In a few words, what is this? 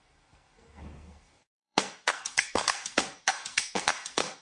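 handclaps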